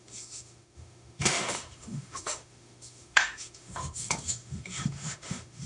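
Hands rubbing flour over a plastic cutting mat, with a sharp clatter about one and a half seconds in; from about halfway through, a rolling pin rolled back and forth over dumpling dough on the mat, with irregular rubbing and light knocks.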